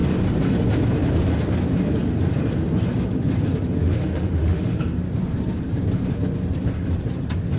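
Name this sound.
cable car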